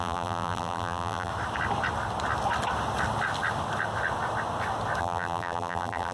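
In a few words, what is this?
duck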